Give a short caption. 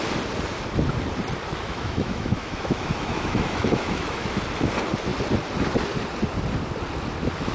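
Seawater washing and foaming over shoreline rocks in a steady rush, with wind buffeting the microphone in frequent low rumbling gusts.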